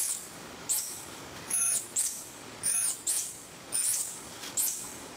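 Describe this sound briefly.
Philippine tarsier calling.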